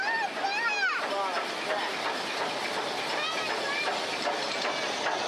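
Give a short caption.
Steam-hauled train passing through a station.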